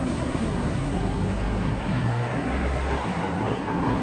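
Road traffic: a motor vehicle's engine running close by, heard as a steady low hum with road noise.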